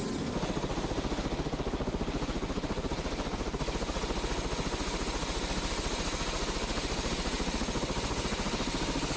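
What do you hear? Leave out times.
Turbine engine and main rotor of an Airbus H130 (EC130) light helicopter idling on the ground with the rotor turning.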